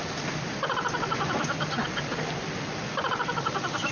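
A woman laughing in two short, pulsing bursts, about a second in and again near the end.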